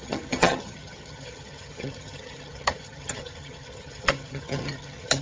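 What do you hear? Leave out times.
A steady low background hum under scattered sharp taps and clicks of a spoon against a ceramic bowl as a seasoning sauce of chopped vegetables is mixed.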